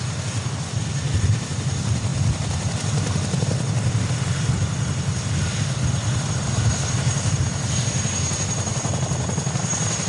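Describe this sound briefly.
Chinook tandem-rotor helicopter running, its rotors and turbine engines making a loud, steady, deep rumble with a hiss.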